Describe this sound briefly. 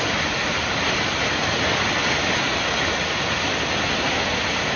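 Kegon Falls, a tall plunge waterfall, sending down a heavy, unbroken rush of falling water: a steady, even roar with no changes.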